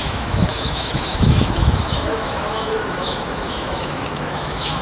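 Small birds chirping: a quick run of short high chirps about a second in, then scattered fainter ones.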